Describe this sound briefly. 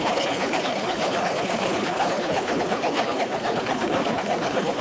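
Ffestiniog Railway narrow-gauge train running along the track, a steady rumble with clicking wheels over the rail joints.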